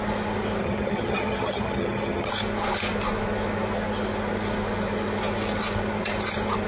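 Scissors snipping through yarn while trimming a pom-pom: several short, sharp snips in a cluster about two to three seconds in, and another cluster near the end.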